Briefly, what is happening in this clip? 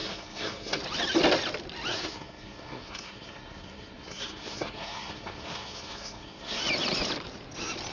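Axial SCX10 RC rock crawler climbing over rock and loose dirt: its small electric motor and geared drivetrain whine, rising and falling in pitch. The tyres scrabble and crunch over stones, with several louder bursts of scraping and rattling.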